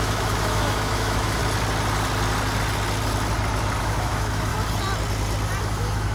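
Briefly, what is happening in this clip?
Tractor engines running steadily at low speed, a constant low hum throughout, with the murmur of an outdoor crowd.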